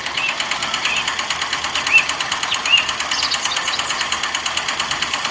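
The small electric motor and gears of a miniature toy cement mixer running steadily, turning the drum of wet cement with a fast, even rattle. Two short high squeaks come through it near the middle.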